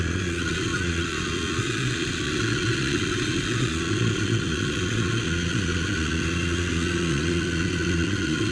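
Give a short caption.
MJX X101 quadcopter's motors and propellers buzzing steadily in flight, recorded close up by a camera mounted on the drone. The whine wavers up and down in pitch as the throttle changes.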